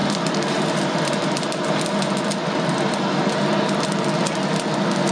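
Coal forge fire burning hard under a forced-air blast: a steady rushing noise with a constant hum, laced with many sharp crackles and pops as sparks fly from the coals.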